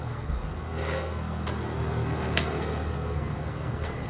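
A steady low hum or rumble with three short, sharp clicks partway through.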